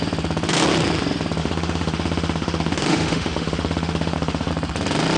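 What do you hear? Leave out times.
2014 Yamaha Raptor 700's single-cylinder engine running through a Big Gun Evo R dual exhaust, idling with a few short throttle blips.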